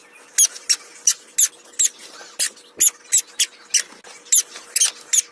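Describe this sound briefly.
Baby African grey parrot chick giving high-pitched squeaky food-begging calls while being syringe-fed.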